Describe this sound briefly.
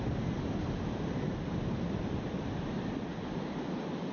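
Surf breaking on a sandy beach, a steady rushing noise.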